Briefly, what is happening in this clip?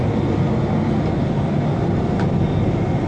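Steady rumbling noise with a few faint clicks.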